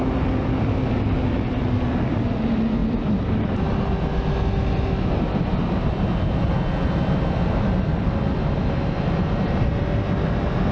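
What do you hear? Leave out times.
Kawasaki Z900 motorcycle's inline-four engine running under way, pulling through the gears.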